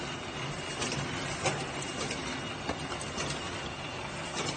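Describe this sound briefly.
XY GU 388 automatic facial tissue cube-box packing machine running: a steady mechanical hum with a thin high whine, broken by frequent sharp clacks from its moving parts.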